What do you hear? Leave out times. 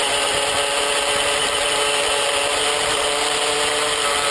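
Small motorbike engine running steadily at cruising speed.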